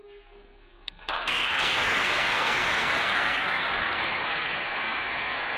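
A woman's a cappella held note ends just after the start; after a quieter moment, audience applause breaks out suddenly, loud and dense, and keeps on steadily.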